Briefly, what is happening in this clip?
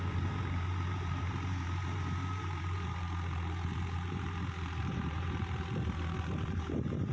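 Tractor diesel engine running steadily under load as it pulls a tillage implement through wet paddy-field mud, a constant low hum.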